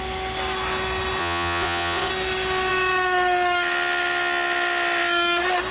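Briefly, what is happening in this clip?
Small high-speed rotary drill of the Dremel type running with a steady whine, its fine bit boring through hard 12 mm bait pellets.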